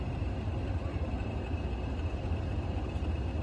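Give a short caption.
British Rail Class 20 diesel locomotive moving slowly past, its English Electric eight-cylinder diesel engine giving a steady low rumble with the high, steady whistle of its turbocharger over it.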